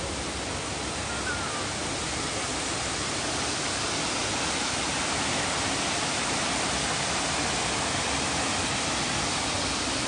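Fountain jets arranged in a tall cone of spray falling into a stone basin: a steady rushing splash of water.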